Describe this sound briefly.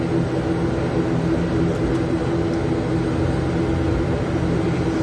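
The ATR 72-600's Pratt & Whitney PW127M turboprop engines and propellers run at low taxi power, a steady humming drone heard from inside the cockpit.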